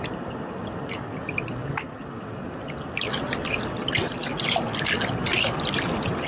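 Water lapping and dripping among shoreline rocks: a steady wash with quick little splashes that come thick and fast from about halfway through.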